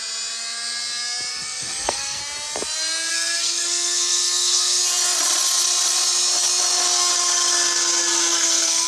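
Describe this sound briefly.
Oscillating multi-tool running steadily.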